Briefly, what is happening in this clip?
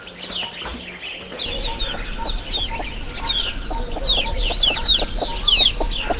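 Chickens clucking, with a dense run of short, falling high-pitched chirps.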